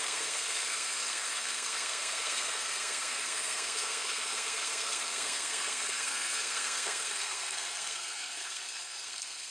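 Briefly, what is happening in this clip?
Craftsman Atlas metal lathe running, its chuck spinning while the tool turns down aluminum stock, giving a steady mechanical whir.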